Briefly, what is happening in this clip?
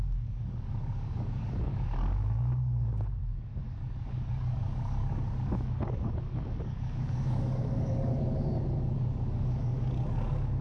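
Dodge Viper V10 engine running while the car drives slowly in traffic. The deep exhaust note swells a few times as the throttle opens and eases off, with some wind noise over it.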